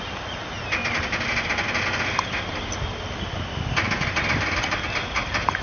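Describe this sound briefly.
Freight train of flatcars rolling slowly during shunting, with a steady low rumble.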